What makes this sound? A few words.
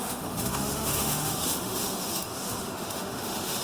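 vehicle engine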